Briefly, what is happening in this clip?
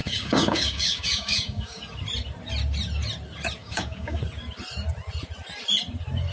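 Birds chirping, many short high calls overlapping throughout.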